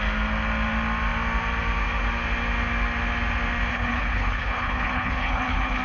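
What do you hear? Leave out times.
BMW S1000RR's inline-four engine running under load, heard from the bike itself at track speed, with wind rushing over the microphone.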